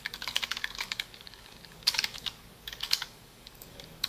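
Typing on a computer keyboard: a quick run of keystrokes through the first second or so, another short burst about two seconds in, then a few scattered keys.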